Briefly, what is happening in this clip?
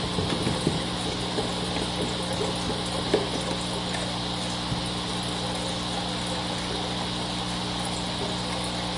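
Small clicks and ticks of a Torx screwdriver and screws being handled against the plastic underside of a robot vacuum.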